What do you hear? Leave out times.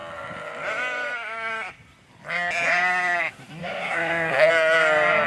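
Sheep and goats bleating: a run of quavering bleats, several overlapping in a chorus, with short pauses between.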